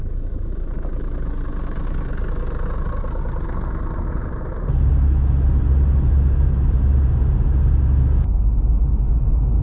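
A steady low rumble with no clear pitched engine note. About halfway through it jumps abruptly to a louder, deeper rumble, which then runs on steadily.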